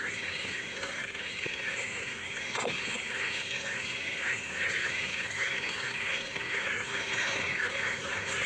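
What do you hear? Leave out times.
A chorus of frogs croaking from the reeds.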